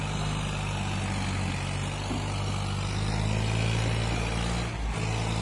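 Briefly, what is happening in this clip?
Farmtrac 60 tractor's diesel engine running under load while hauling a fully loaded trolley, a steady low hum.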